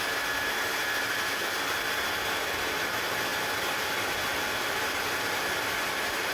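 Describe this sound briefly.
Handheld hair dryer blowing on hair: a constant rush of air with a high whine that fades and comes back several times.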